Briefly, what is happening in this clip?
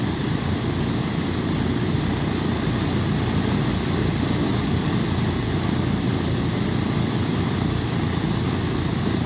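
Boeing B-17 Flying Fortress's four Wright R-1820 Cyclone nine-cylinder radial engines running steadily on the ground, a dense, even propeller-driven rumble with no change in power.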